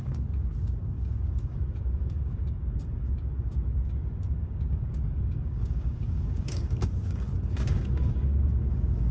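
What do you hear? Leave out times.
Cabin noise of a Rolls-Royce Silver Spirit driving at low speed.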